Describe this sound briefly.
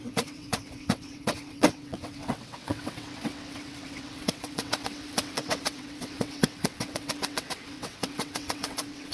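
Machete blade chopping and cutting into a thick green bamboo tube.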